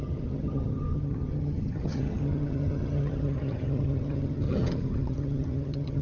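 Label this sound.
rumble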